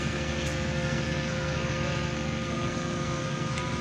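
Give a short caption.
Ship's engine running steadily. It makes a low, even hum with several steady whining tones above it, and a few faint clicks.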